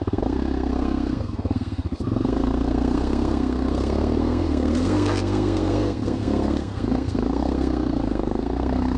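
Honda CRF250L's single-cylinder four-stroke engine revving hard as the dirt bike pulls away and climbs a rough trail. It comes in suddenly at the start, with the throttle easing briefly about one and a half seconds in.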